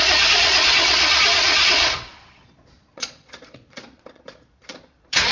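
Small-block V8 with freshly fitted headers running loud, then cutting off abruptly about two seconds in. A string of light sharp clicks follows in the quiet, and a loud sound comes back just before the end.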